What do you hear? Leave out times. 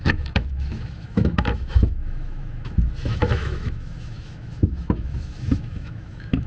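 Laminated particleboard drawer panels being handled and fitted together by hand: irregular knocks, taps and light scrapes of board on board and on the workbench.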